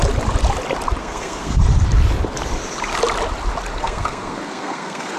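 River current flowing and rippling around the wading angler, with uneven low rumbles on the microphone, strongest about one and a half seconds in.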